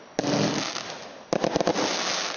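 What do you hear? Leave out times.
A 180-shot compound fireworks cake firing.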